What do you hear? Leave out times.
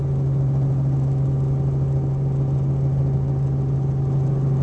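Helicopter in flight, heard on board: a loud, steady drone of engine and rotors with a strong low hum and fainter tones above it.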